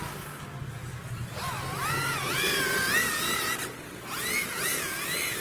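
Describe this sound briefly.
Electric motors of 1/10-scale MST FXX-D RWD drift cars whining, the pitch rising and falling again and again as the throttle is blipped and held through the drifts.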